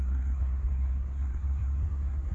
Traffic Sound, Environmental sounds, Binaural recordings, Zoom H4n+ Soundman OKM II ( SoundMap20140117- 8)